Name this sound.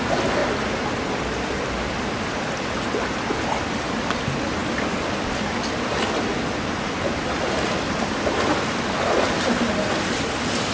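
rain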